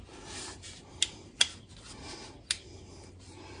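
Hands working the spindle lock on a Kobalt cordless die grinder: faint rubbing of the tool in the hand with three sharp clicks as the lock button is pressed down and slid forward to lock the collet.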